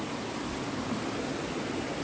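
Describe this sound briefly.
Steady rushing outdoor noise that grows slowly louder.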